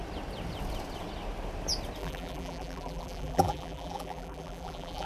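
House sparrows chirping in short, faint series over a steady outdoor background hum, with one sharper high chirp about two seconds in. Two sharp knocks, about three and a half seconds in and at the end, as a sparrow lands on or takes off from the feeding dish with wings flapping.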